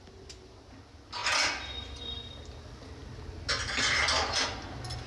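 Metal spoon and ladle clinking against a steel cooking pot. There is one short clink about one and a half seconds in, then a longer bout of clattering and scraping about three and a half seconds in.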